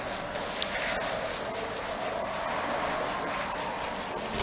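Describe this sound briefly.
Cloth duster rubbing across a chalkboard, wiping off chalk writing in a steady run of strokes.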